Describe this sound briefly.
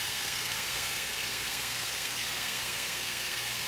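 Thin-sliced steak pieces sizzling steadily in a hot frying pan.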